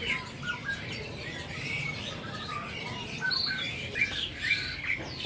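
Many caged songbirds chirping, whistling and calling over one another in short, overlapping notes, over a steady low background hum.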